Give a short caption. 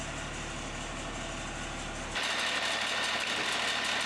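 Wood-Mizer LT40 Wide sawmill's engine idling with a steady hum.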